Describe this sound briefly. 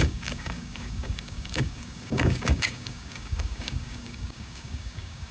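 Handling noise on a table top: a series of knocks, clicks and small metallic clatters as a melon is propped on small metal supports.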